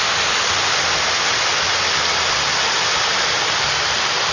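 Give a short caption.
A rocky creek running over stones and small cascades: a steady, even rush of water.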